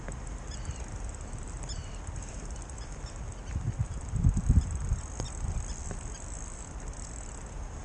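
Steady high hiss with a fine crackle of rain pattering, and low wind buffets on the microphone about three and a half to four and a half seconds in.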